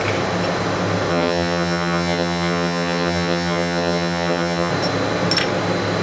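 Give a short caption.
Light metallic clinks of steel washers being set by hand on a steel plate, scattered.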